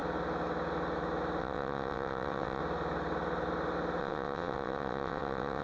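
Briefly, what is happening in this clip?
Single-engine light aircraft's engine and propeller in level flight, heard from inside the cockpit: a steady, unchanging drone with no change in power.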